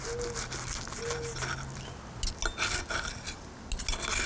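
Knife and fork cutting through a crisped flour-tortilla burrito on a plate: faint crunches, scrapes and small clicks of the cutlery, coming more often in the second half.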